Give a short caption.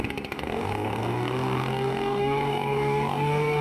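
Echo Kioritz 265 brush cutter's small two-stroke engine running on test at high revs, throttle held open.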